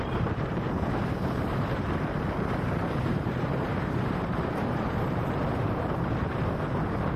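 Steady rush of wind on the microphone of a moving vehicle, with the vehicle's running and road noise beneath it.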